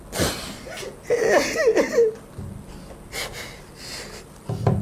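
A man crying: a sharp sniff, a wavering, choked sob, then further sniffs and heavy breaths.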